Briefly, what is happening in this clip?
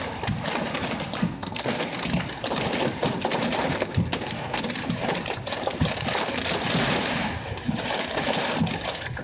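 Heavy rain and hail pelting a vehicle's roof and windows, heard from inside the cabin: a dense, unbroken clatter of many sharp hits over a steady wash of rain.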